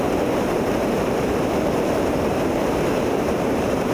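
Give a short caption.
Tecnam P92 light aircraft's piston engine and propeller running steadily in flight, an even drone with no change in pitch or level.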